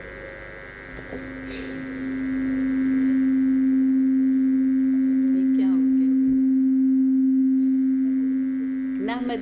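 Public-address microphone feedback: a single steady low tone that builds up over about two seconds, holds, and eases off near the end.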